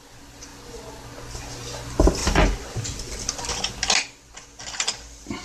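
Close handling noises as a short rootstock stick and a grafting knife are worked in the hands over newspaper: scattered clicks and rustles, with a heavy thump about two seconds in.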